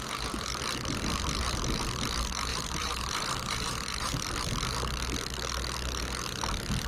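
Steady low drone of a sportfishing boat's engine under a continuous rush of wind and water, with a low thump near the end.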